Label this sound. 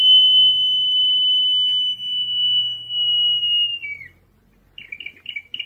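whistle jar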